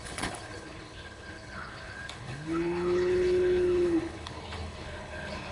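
A sharp click about half a second in, then one low, drawn-out animal call lasting nearly two seconds that glides up briefly and then holds steady.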